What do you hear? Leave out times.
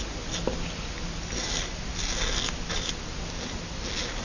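TATARA Masamune double-edge safety razor with a Polsilver blade cutting through lathered stubble on the first pass. Many short strokes in quick, irregular succession, each a brief scraping rasp.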